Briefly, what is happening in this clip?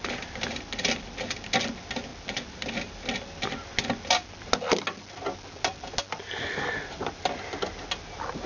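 A hand tool turning a screw out of the IBM 5251 keyboard's base: a long run of small, irregular clicks and scrapes, thicker at times.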